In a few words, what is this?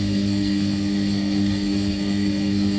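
washing machine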